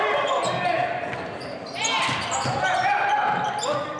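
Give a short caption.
A basketball bouncing on a hardwood gym floor amid indistinct chatter and shouts from spectators and players, echoing in a large hall.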